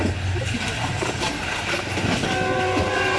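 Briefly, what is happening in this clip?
Passenger train running fast on jointed track, with wheels rumbling and clattering over the rail joints, while the GEU 20 diesel locomotive's multi-tone horn sounds.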